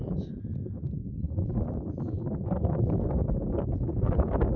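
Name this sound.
footsteps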